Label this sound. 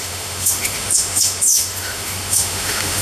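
tamarin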